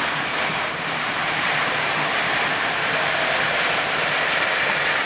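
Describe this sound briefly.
Narrow-gauge railway locomotive's engine running, a steady low hum under a broad even noise.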